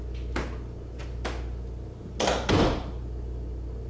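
Interior door being closed: a couple of light clicks, then a loud double knock as it swings shut and latches about two and a half seconds in.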